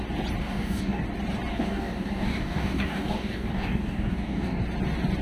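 Outrigger fishing boat's engine running steadily, a low rumble under wind and water noise.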